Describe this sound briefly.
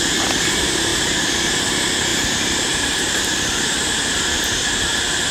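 Steady chorus of insects: several continuous high-pitched trills layered together, the highest wavering up and down at an even pace.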